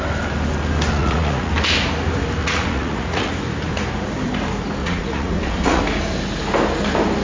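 Busy small-restaurant dining-room ambience: a steady low hum under indistinct background voices, with a few scattered sharp clicks and knocks.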